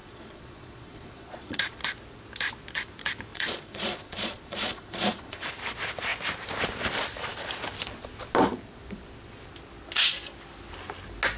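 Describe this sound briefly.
Small stiff brush scrubbing grease off bicycle derailleur and brake parts: a run of short scratchy strokes.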